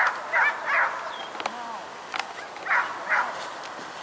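Short harsh animal calls, three in quick succession and then two more near the end, with small birds chirping behind them.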